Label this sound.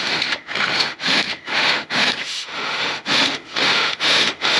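handsaw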